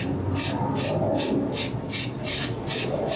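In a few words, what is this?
spray can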